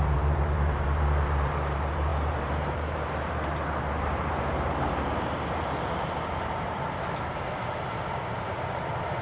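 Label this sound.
freight train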